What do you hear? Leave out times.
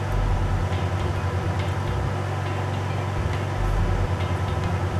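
Laminar flow bench blower running with a steady low hum. Faint small clicks from tweezers handling hard drive parts come over it now and then.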